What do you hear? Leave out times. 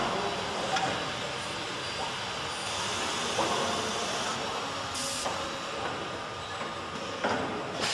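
Two-axis CNC corner cleaning machine working a welded PVC window frame: steady machine noise under loud hissing, with a few louder hissing surges.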